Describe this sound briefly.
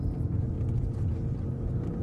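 BMW E36 M3's 3.2-litre S50B32 inline-six running under way, heard from inside the cabin.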